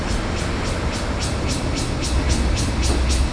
In the square in front of the temple, Cicadas cry, Aircraft flying through
Sony PCM D50+ Soundman OKM II